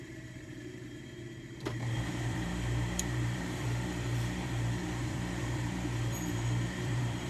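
Hose-fed steam iron pressing wool school trousers. About one and a half seconds in, a steady steam hiss starts, together with a low hum from the pressing equipment that pulses about twice a second.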